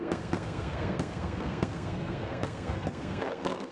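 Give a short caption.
Aerial firework shells bursting overhead.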